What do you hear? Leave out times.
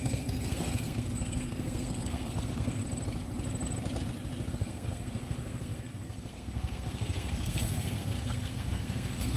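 A steady, engine-like low hum runs throughout.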